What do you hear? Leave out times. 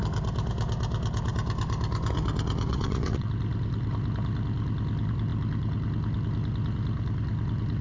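1983 GMC K2500 pickup's engine running as the truck drives, loud and steady with an even firing pulse.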